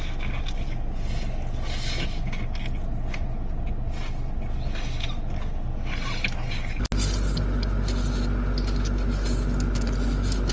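Steady low hum like a car idling, heard from inside the cabin, with scattered rustling and scraping as the sandwich is handled. About seven seconds in, the hum cuts for a moment and comes back steadier, with a clear low drone.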